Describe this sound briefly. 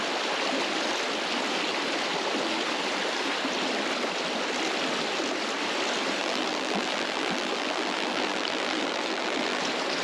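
Fast-flowing river rushing in a steady, even wash: a spate river running high after summer floods.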